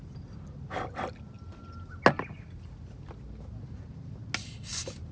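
A drink being poured into a ceramic mug on a wooden table: short splashy hisses, then a sharp knock about two seconds in as the loudest sound, and another short hiss near the end.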